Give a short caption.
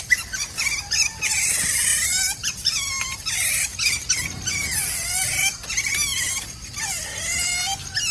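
Otters chirping and squealing.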